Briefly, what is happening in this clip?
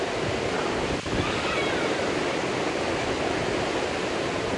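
Surf breaking on a sandy beach: a steady rush of waves washing in, with a few faint short cries now and then.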